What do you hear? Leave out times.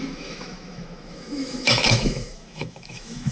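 A handful of short, sharp metal clicks as a 19 mm socket is handled and set onto a chainsaw's clutch nut, with faint handling noise between them.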